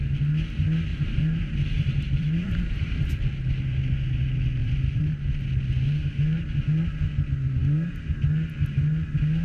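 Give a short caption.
Snowmobile engine running under way, its pitch rising and falling again and again as the throttle is worked, over a steady rushing noise.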